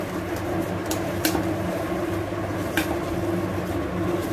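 Hands mixing and kneading grated boiled potato and paneer in a steel bowl, with a few sharp clicks as the hand knocks against the bowl, over a steady background hum.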